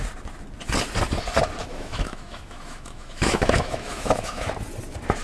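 Pages of a hardcover book being flipped by hand: soft papery rustles and flicks, in clusters about a second in and again around three and a half seconds.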